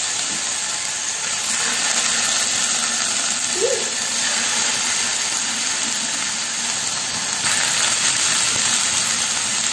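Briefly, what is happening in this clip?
Ground-beef and cabbage patties sizzling steadily in hot oil in a frying pan.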